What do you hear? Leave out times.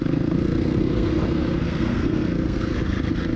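Dirt bike engine running while being ridden off-road.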